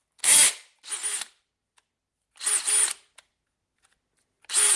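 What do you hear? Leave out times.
DeWalt DCD796 brushless cordless hammer drill running with no load, test-run after a repair of its speed gear assembly. It starts with two longer trigger pulls, each spinning the motor up and letting it wind down.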